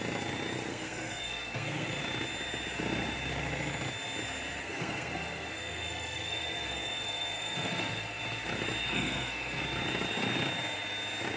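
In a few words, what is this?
hand mixer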